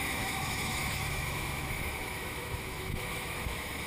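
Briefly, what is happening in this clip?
Wind on the microphone over a steady low traffic rumble.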